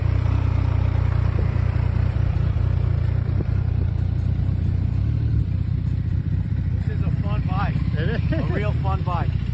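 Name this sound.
motorcycle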